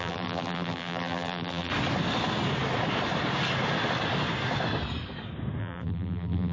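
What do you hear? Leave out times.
An NR class diesel-electric locomotive hauling The Ghan passenger train comes up close.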